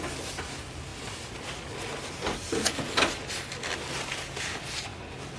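Handling noises as a plate of food is moved about and set down: a few short knocks and rubbing sounds, clustered about halfway through, with another knock near the end.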